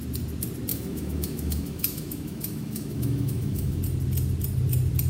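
Grooming shears snipping through a dog's coat on the top of the head, quick repeated snips a few times a second, over a low steady hum.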